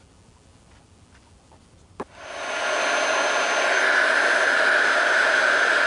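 Heat gun switched on with a click about two seconds in. Its fan comes up over half a second into a steady blowing rush with a whine, as it shrinks heat-shrink tubing over freshly soldered wire joints. Before that, faint ticks of the wires being handled.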